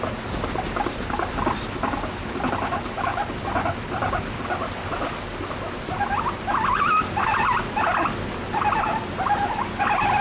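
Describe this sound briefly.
Abyssinian guinea pig vocalising while her head is stroked, in a constant run of short, quick calls.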